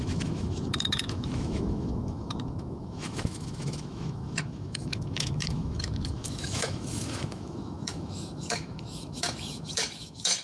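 Metal-on-metal clinks and knocks from handling motorcycle fork parts and tools: a dozen or so sharp strikes with a short ring, coming every half second to a second in the second half. A low steady hum runs underneath and drops away about two-thirds of the way through.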